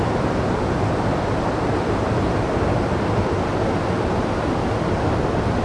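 A mountain stream rushing over boulders, a small cascade of whitewater pouring into a pool, making a steady, even rushing sound.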